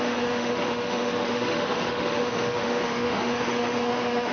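Dog food processing line machinery running: a steady mechanical whirr with a constant low hum.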